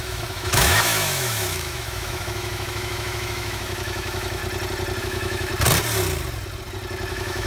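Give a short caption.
Yamaha MT-07's parallel-twin engine breathing through an SC-Project S1 slip-on muffler.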